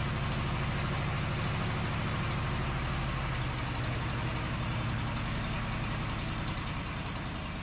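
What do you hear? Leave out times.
Vintage car engine idling steadily just after starting, with a strong low, even rumble.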